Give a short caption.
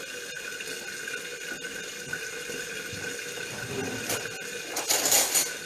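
Steady kitchen hiss with the clatter of cookware being handled.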